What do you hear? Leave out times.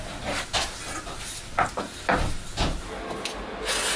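Hand rubbing a small printed circuit board against a workbench in rapid back-and-forth strokes, amid light handling knocks.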